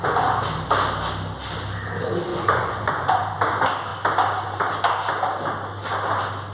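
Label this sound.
table tennis ball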